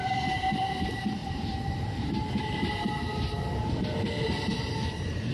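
Southeastern electric multiple unit pulling away along the platform: the whine of its electric traction equipment, rising slightly in pitch over the first couple of seconds, with a run of wheel clicks over the rail joints as the carriages pass.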